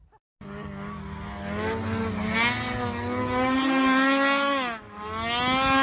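Snowmobile engine running at high revs, its pitch climbing slowly; the revs drop sharply about five seconds in, climb again, and the sound cuts off suddenly near the end.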